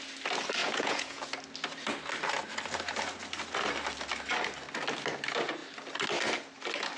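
Hands routing and pressing a wiring harness cable along a plastic car grille: irregular rustling, scraping and small plastic clicks and taps.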